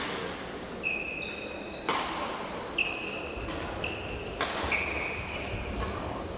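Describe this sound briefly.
A badminton rally.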